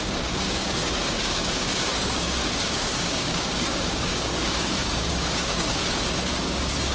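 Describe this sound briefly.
Heavy rain on a moving car, heard from inside the cabin, with tyres hissing on the wet road and a low road rumble.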